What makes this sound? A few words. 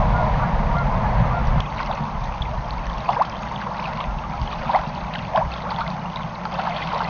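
waterfowl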